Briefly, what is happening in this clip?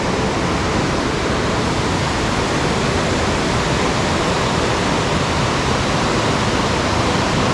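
Steady rushing of a large, fast river running over rapids.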